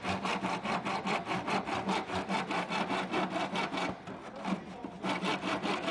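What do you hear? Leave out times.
Handsaw cutting through a large recycled-plastic drainage pipe.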